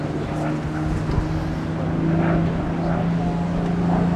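An engine droning steadily at one constant low pitch.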